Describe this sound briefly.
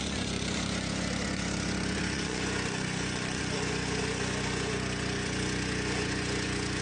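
Small petrol engine of a hydraulic power pack running steadily while it drives a weld trimmer shearing the excess metal off a fresh thermite rail weld. Its pitch shifts slightly a few times.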